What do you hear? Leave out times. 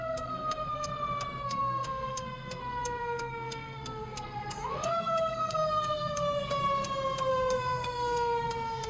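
Fire engine siren wailing.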